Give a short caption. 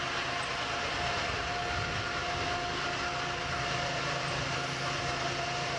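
Diesel-electric freight train approaching slowly.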